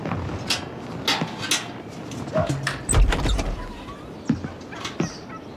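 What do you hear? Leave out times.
Scattered knocks and clicks.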